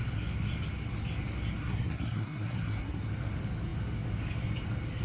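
Running noise of a regional express train at speed, heard inside the passenger car: a steady, even low rumble.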